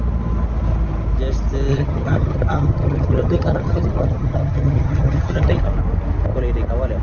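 Steady low engine and road rumble inside a moving vehicle's cabin, with voices talking over it.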